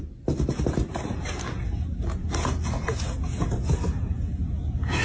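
A hand tapping and scratching on a cardboard box: a few sharp knocks in the first second, then lighter scratches and taps over a low steady hum, with a short hissy burst about five seconds in.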